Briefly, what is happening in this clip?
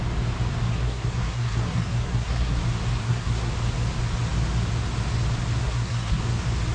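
Steady rushing hiss of a large illuminated fountain's water jets and spray, over a constant low rumble.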